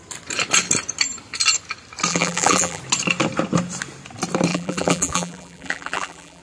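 Irregular clicks and knocks of a pipe wrench gripping and turning the blue plastic compression nut on a black polyethylene water pipe, tightening the joint.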